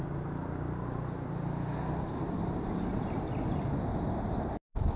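Steady outdoor ambience: insects buzzing high and continuously over a low rumble. Near the end the sound cuts out for a moment and comes back as louder, uneven low noise.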